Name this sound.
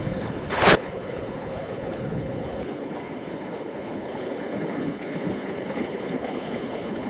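ocean waves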